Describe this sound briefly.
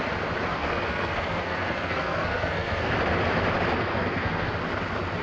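A small stream cascade splashing steadily over rocks into a pool.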